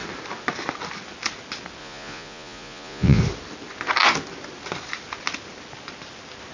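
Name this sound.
book pages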